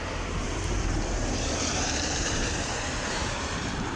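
Wind rumbling on a GoPro's microphone over a steady hiss. The hiss swells briefly about two seconds in.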